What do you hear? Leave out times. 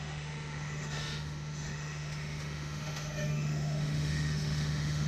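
Kubota U55-4 mini excavator's diesel engine running with a steady low hum as it drives an MTL XC5 brush cutter.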